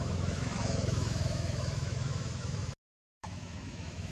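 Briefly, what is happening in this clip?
Road traffic.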